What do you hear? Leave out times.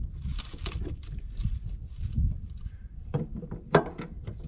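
Clunks, knocks and clicks from battery cables, clamps and tools being handled on a car battery under the open hood.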